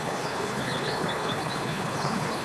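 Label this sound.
birds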